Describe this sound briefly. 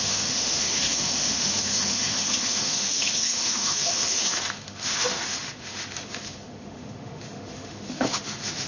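Kitchen tap water running into a stainless-steel sink as a gutted mackerel is rinsed under the stream.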